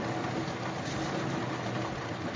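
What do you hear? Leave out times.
Engine-driven hammer mill running at full speed, grinding maize stalks fed into it by hand.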